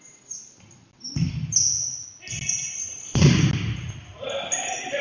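A futsal ball being kicked and bouncing on a sports-hall floor: three dull thuds about a second apart, the loudest about three and a half seconds in, each echoing in the hall.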